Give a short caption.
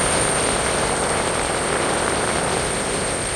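Steady road and tyre noise of a car driving, with a thin, steady high-pitched tone above it.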